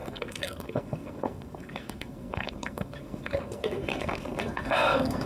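Close-miked chewing and biting of a cheeseburger, with scattered wet mouth clicks and a louder, longer sound about four and a half seconds in.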